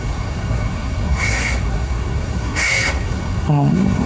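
A crow cawing twice, the second caw louder. Near the end comes a short low sound falling in pitch, like a voice.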